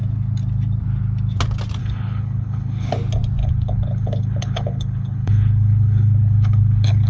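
Light metallic clicks and clinks of small parts and bolts being handled while a new thermostat, gasket and housing are fitted to the engine, over a steady low hum that gets louder about halfway through.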